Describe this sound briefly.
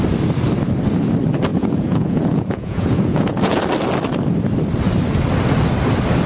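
Strong wind buffeting an outdoor camera microphone.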